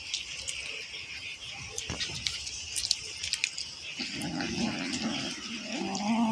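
A domestic cat eating with soft clicks, then, about two-thirds of the way in, a cat starts a low, wavering growl lasting a few seconds, guarding its food as another cat pushes in.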